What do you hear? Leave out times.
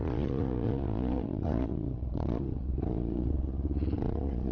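Single-cylinder engine of a 2019 Yamaha Raptor 700R sport quad, heard from on board while riding, revving up and dropping back again and again as the throttle is worked. Bumps and rattles from the machine jolting over rough sand come through as well.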